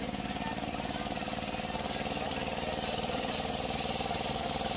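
An engine running steadily at an even, fast beat.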